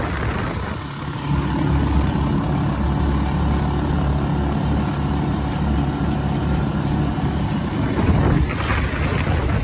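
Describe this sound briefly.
Motorcycle engine of a tricycle (motorcycle with sidecar) running under way, heard from the sidecar with wind and road noise.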